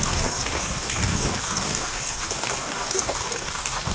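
Pond fountain spray falling onto the water surface: a steady trickling of many small drips and splashes, with a soft low thump right at the start.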